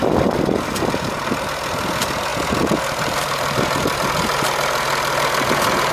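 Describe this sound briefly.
Ford 4000 tractor engine running steadily under load while pulling a sugarcane planter.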